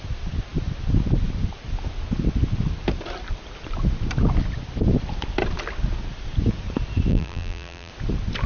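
Paddling on a lake: irregular paddle strokes splashing and dripping in the water, over wind rumbling on the microphone.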